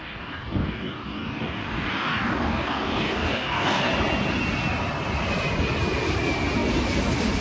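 Airbus A380-861 jet on final approach with its four Engine Alliance GP7200 turbofans running at approach power, growing steadily louder as it comes low overhead. A high engine whine over the deep roar slides slightly down in pitch as the aircraft closes in.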